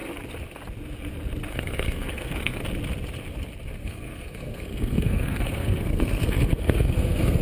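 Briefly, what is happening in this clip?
Mountain bike descending a rough, rocky trail at speed, heard from a camera on the rider: wind rushing over the microphone, with tyres rolling over loose rock and the bike rattling.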